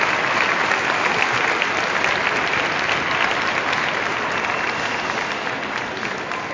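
Audience applauding, a dense patter of clapping that slowly dies away.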